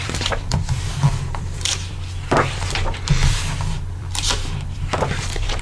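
Paper pages of a hardcover art book being turned and smoothed flat by hand: short rustles and brushes, about one a second.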